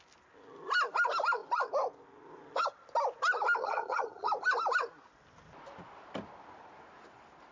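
Dogs barking in two quick volleys of short, high barks that rise and fall in pitch. A single thump follows about six seconds in.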